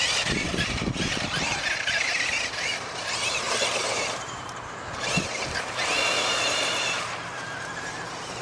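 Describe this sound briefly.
Electric Traxxas E-Slayer Pro RC truck driving hard over grass and dirt, its motor whine rising and falling in pitch as it speeds up and slows, with the tyres churning the ground.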